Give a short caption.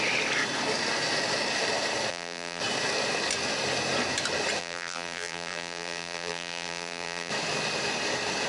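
Electric blender with a glass jar running steadily, churning a pale liquid drink mix.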